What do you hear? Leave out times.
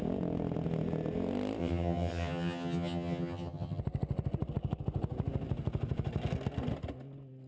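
Honda CRF450 dirt bike's single-cylinder four-stroke engine running hard, its pitch climbing and falling as the rider accelerates and shifts, heard close with wind on a helmet microphone.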